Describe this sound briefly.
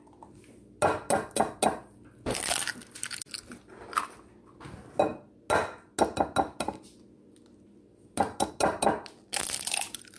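Kitchen handling noises in irregular bursts: packaging crinkling and tearing, with sharp clicks and clatters of utensils and dishes, over a faint steady low hum.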